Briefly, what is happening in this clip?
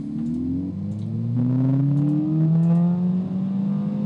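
Recording of a Ford Fiesta ST's 1.6-litre turbocharged four-cylinder at wide-open throttle, played back, its pitch rising steadily as the revs climb.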